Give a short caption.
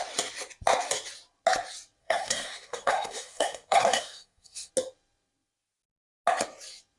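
A spoon scooping thick sour cream out of a plastic tub and dropping it into a bowl.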